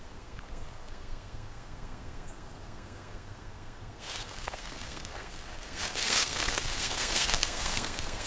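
Footsteps crunching and rustling through dry fallen leaves and dead grass, starting about halfway through after a quieter stretch.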